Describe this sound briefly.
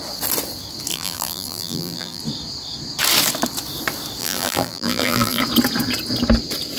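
Water poured from a ladle onto the soil at the base of a garden plant, splashing as it floods the ground, over a steady chirring of crickets.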